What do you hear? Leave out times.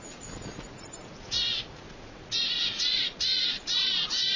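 Wild birds calling: repeated short series of rapid, harsh notes, with a few thin, high, gliding whistles among them, over a faint steady hiss.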